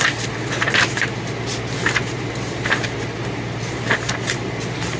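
Pages of a book being opened and turned: several short papery rustles spread over a few seconds, over a faint steady hum.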